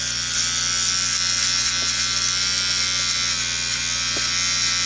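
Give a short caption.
Small cordless electric clippers buzzing steadily as they trim the fur around the base of a puppy's tail.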